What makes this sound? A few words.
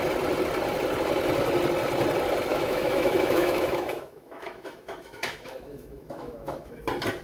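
sewing machine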